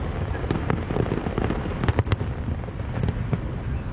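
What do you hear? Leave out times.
Aerial fireworks shells bursting in the distance: irregular bangs and crackles, some in quick clusters, over a steady low background noise.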